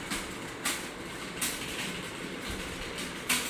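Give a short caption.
Fast touch-typing on a ProDot computer keyboard: a continuous, irregular patter of key clicks, with a few louder clacks scattered through.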